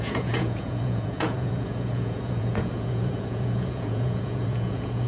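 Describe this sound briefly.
Steady hum of an ice-cream-roll cold-plate machine, with sharp clicks of metal spatulas tapping on the steel plate.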